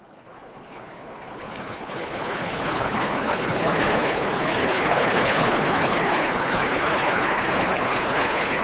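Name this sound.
ocean waves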